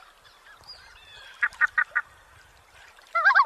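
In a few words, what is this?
waterbird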